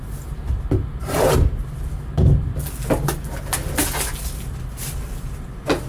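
A small cardboard box being taped shut and turned over in gloved hands: swishing rubs and scrapes, with a sharp knock a little under two and a half seconds in, and smaller clicks after.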